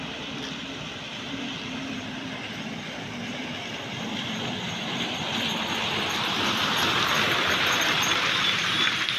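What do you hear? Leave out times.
Hino dump truck's diesel engine running as it approaches and passes on a wet road.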